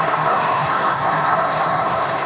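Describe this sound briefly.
Horizontal band sawmill running, its band blade sawing lengthwise through a large log with a steady whine and hiss.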